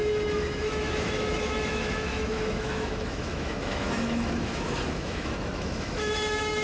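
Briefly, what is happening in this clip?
Train horn sounding in long held blasts.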